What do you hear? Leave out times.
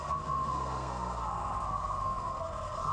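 Formula Renault single-seater's engine, heard onboard: revved unevenly in bursts as the car pulls away from a standstill, with two brief dips.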